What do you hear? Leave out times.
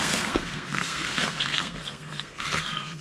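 Tent door being unzipped and nylon tent fabric rustling as the flap is pushed open from inside, in irregular scraping bursts.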